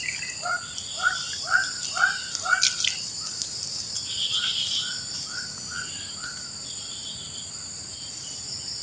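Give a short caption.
Steady high-pitched drone of insects.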